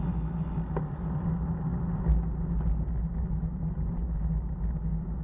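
Steady low rumble of wind and road vibration picked up by a bicycle-mounted camera while riding over cracked asphalt, with a few light clicks about a second and two seconds in.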